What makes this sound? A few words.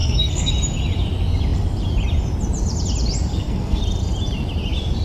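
birds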